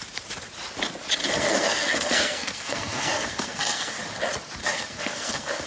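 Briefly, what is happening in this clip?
Soft rustling of thick thermal lycra bib shorts and their packaging being handled and pulled from a cardboard box, with small clicks and crinkles.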